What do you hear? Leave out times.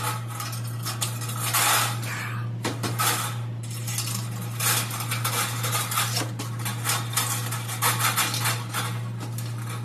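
Coiled heating-element wire clinking and rattling against a GE dryer's metal heater housing and its ceramic insulators as the element is restrung by hand, in irregular runs of small metallic clicks and scrapes over a steady low hum.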